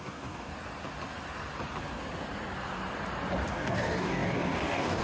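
Road traffic passing on a highway: a steady haze of engine and tyre noise from trucks and cars, growing louder about three and a half seconds in.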